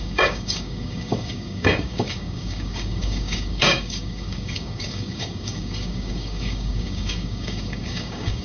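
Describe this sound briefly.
Potato masher working boiled potatoes in a glass bowl.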